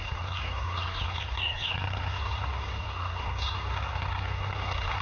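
Low, steady hum of a CHAMP YTO 454 tractor's diesel engine, heard from a distance while it pushes soil with its front blade. A bird chirps over it, with a quick run of about five chirps a second or so in.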